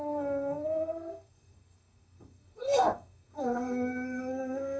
A redbone coonhound who would very much like to be let outside to chase a squirrel, but sadly will not be.